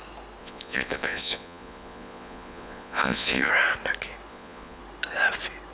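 A man whispering close to the microphone in short breathy bursts, with a few soft sharp clicks about half a second in.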